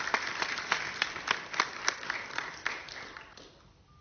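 Audience applauding, a mass of irregular hand claps that thins out and fades away after about three seconds.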